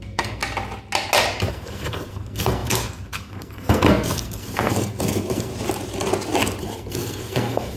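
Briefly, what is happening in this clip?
Hands opening a cardboard shipping box and unpacking a ring light with its cables: irregular rustling and scraping with scattered clattering knocks.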